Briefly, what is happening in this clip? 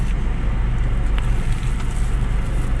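Steady low drone of a Honda automatic car's engine and tyres heard from inside the cabin, cruising at an even speed.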